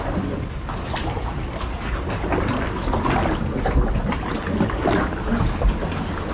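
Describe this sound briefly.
Kayak paddle strokes splashing in the sea and water lapping around the kayak, with wind noise on the microphone.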